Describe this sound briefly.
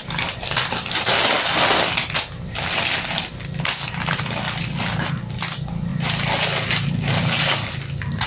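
Plastic snack-cake wrappers and their foil-lined outer bag crinkling and rustling in irregular bursts as the individually wrapped Fudgee Barr packs are pulled out and dropped on a table.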